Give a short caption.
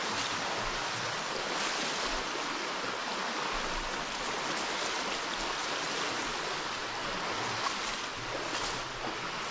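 Stream water rushing steadily, an even hiss, with occasional faint low thumps.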